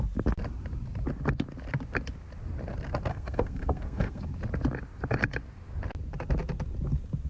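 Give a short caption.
Scattered clicks and knocks of plastic hose fittings and clamps being handled as an inlet strainer is fitted to a boat's freshwater pump, over a steady low rumble.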